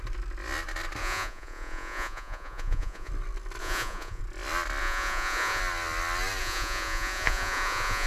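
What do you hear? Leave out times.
Kawasaki KDX125 two-stroke single-cylinder enduro engine under way, revving up and down as the bike is ridden.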